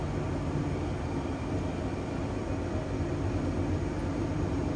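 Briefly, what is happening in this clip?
Truck engine and road noise heard from inside the cab while driving: a steady low rumble.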